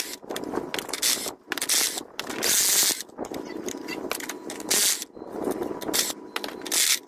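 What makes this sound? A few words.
impact wrench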